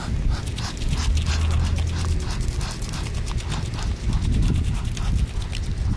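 A Muscovy duck's bill pecking and scooping seed from a person's palm: a quick run of light, even taps, about three to four a second, over a low rumble of wind on the microphone.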